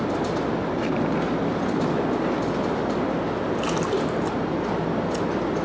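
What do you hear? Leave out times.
A wine taster sips red wine and spits it into a plastic bucket, over a steady background hiss with a few small clicks.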